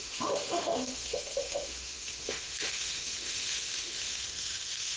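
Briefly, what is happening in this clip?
Sliced red onion going into hot oil in an aluminium frying pan: a sudden loud sizzle that slowly eases into a steady fry.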